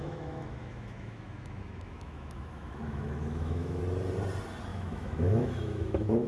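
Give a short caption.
Sports car engines accelerating hard in several separate passes, each pitch climbing in rising sweeps broken by drops at the gear changes.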